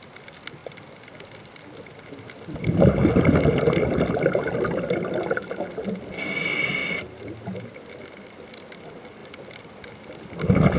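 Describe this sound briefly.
Scuba diver breathing through a regulator underwater: a short, high hissing inhale.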